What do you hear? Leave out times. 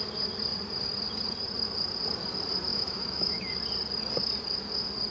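A steady, high-pitched insect trill over the low hum of honeybees from an open hive.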